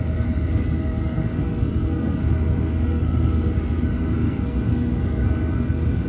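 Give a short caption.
Cabin noise of a Boeing 737-800 with its CFM56-7B turbofan engines running steadily: a loud, even rumble with a steady whine of several tones above it.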